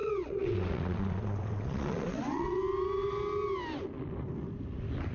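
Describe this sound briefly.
FPV quadcopter's electric motors whining, the pitch rising and falling with the throttle.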